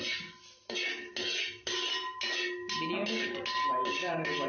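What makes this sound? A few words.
spoon in pan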